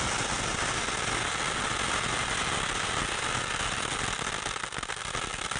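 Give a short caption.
Sky King 'Star Show' crackling shower ground fountain firework burning: a dense, continuous crackling of popping stars over the steady rush of its spark jet.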